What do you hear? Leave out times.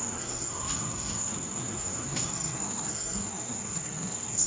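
Steady high-pitched insect chorus in the woods, with faint repeating short chirps underneath.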